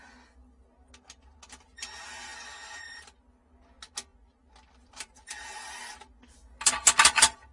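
Cordless impact driver running in two short spurts of about a second each, on fittings of a stainless-steel valve manifold. Scattered light clicks come between the spurts, and a quick run of loud sharp clacks comes near the end.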